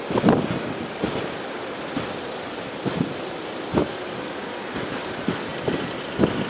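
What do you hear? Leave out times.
Car engines running in slow traffic on a flooded road, over a steady rush of noise with irregular short gusts of wind buffeting the microphone.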